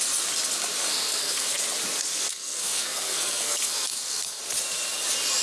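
Steady hiss of room and recording noise, with a few sharp clicks and knocks about two and a half and four and a half seconds in.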